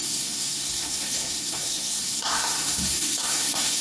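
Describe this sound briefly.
Sliced red onions sizzling in hot oil in a wok, a steady frying hiss.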